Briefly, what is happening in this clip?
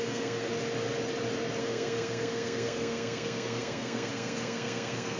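Steady mechanical hum at one constant pitch.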